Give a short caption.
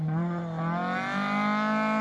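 Lada rally car engine driven hard on track, its pitch falling.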